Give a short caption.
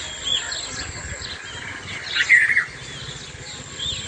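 Small birds chirping in short, repeated calls, over the low hum of honey bees from an open hive.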